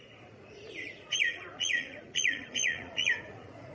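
A myna calling: a quick series of about five loud, short whistled notes, each sliding downward in pitch, about two a second, beginning just over a second in.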